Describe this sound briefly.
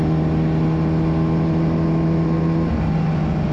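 Yamaha R6 inline-four sportbike engine pulling on gentle throttle.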